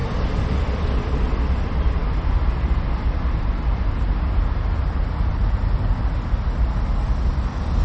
Av. do Brasil, Lisboa, Portugal - Aquilino Ribeiro Machado Garden
These recordings are intended to compare recreational spaces within the city.